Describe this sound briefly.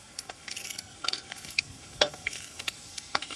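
Metal pole climbers clanking against a concrete utility pole as a lineman climbs it: a string of irregular sharp clicks and knocks.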